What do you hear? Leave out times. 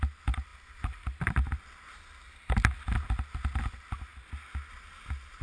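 Skis running and carving on groomed snow, a rough irregular scraping hiss, with wind buffeting the microphone as a heavy low rumble.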